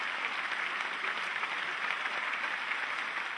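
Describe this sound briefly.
Audience applauding steadily at a curtain call.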